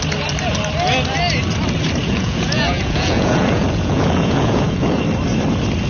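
Several voices calling and whooping in the first three seconds over a steady low rumble, which continues on its own afterwards.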